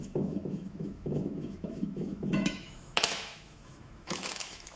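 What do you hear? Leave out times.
Stainless steel dent-repair rods and metal tips being handled: sharp metal clicks and clinks, with three longer stretches of fast, even rattling.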